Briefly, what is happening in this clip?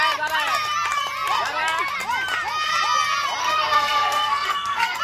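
A group of children shouting, cheering and laughing, many high voices overlapping, with a few long drawn-out calls.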